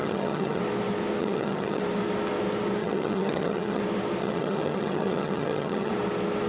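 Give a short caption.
Wood lathe running steadily with an even hum.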